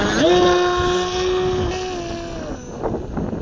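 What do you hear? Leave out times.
Electric motor of a radio-controlled model glider whining in flight.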